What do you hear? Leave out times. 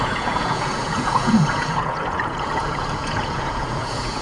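Scuba divers breathing through regulators underwater.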